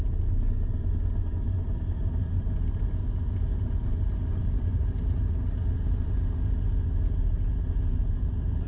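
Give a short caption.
Autozam AZ-1's small turbocharged three-cylinder engine running at low speed, heard from inside the cabin as a steady low rumble.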